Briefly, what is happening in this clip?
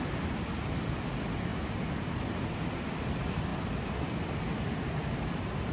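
Steady, unbroken roar of rough storm surf in heavy rain, with no single wave crash standing out.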